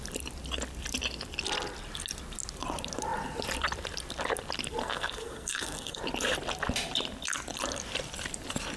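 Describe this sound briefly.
Close-miked eating sounds of jajangmyeon (black bean sauce noodles): irregular wet, sticky clicks and smacks of chewing, along with wooden fork and spoon working through the saucy noodles.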